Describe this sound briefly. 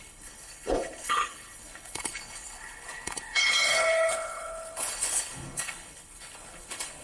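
Steel transmission parts and hand tools clinking and tapping as they are handled in an open truck gearbox case.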